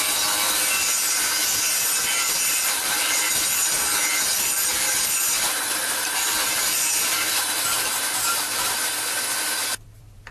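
Bench disc sander's spinning abrasive disc sanding the end of a wooden strip round: a rough hiss that swells and eases as the wood is pressed on, over a faint steady motor hum. It cuts off abruptly near the end.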